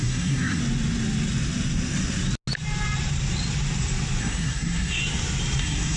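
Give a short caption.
Busy city street traffic heard from inside a moving car: a steady rumble of engines and tyres from the surrounding cars, motorcycles and auto-rickshaws, with a few short horn toots now and then.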